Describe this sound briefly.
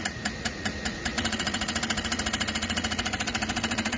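Evinrude E-TEC outboard fuel injector firing on an injector test bench: a loud, rapid mechanical clatter of pops.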